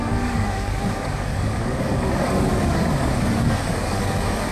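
Chevrolet Colorado ZR2 pickup driving slowly along a muddy trail, its engine running steadily and rising and falling in pitch.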